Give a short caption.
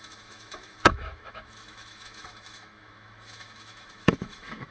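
Arc welding inside a steel fuel tank.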